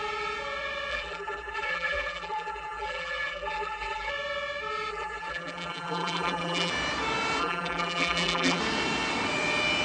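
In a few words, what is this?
fire engine siren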